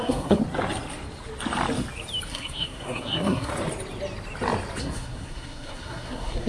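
A dog making about five low, throaty grunting vocalisations a second or two apart. Three short rising bird chirps come in the middle, and a quick high trill comes near the end.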